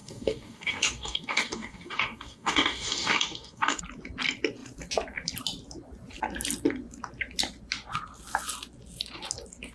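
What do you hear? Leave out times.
Close-miked eating of cream-filled, shell-shaped macarons: crisp bites and crunches of the meringue shells mixed with soft, wet chewing sounds.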